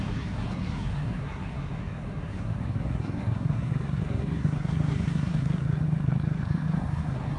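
Road traffic: a motor vehicle engine's low, steady hum, growing louder about halfway through and easing off near the end.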